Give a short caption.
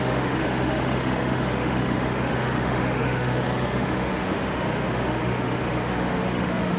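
Peterbilt 379 semi truck's diesel engine running steadily as it pulls a lowboy trailer slowly away.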